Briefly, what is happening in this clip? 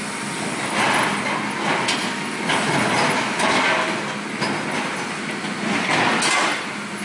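Wheeled demolition excavator's diesel engine and hydraulics running steadily while its MBI SH180R scrap shear cuts steel, with repeated sharp metallic bangs and clanks at irregular intervals as pieces are sheared off and drop into the skip.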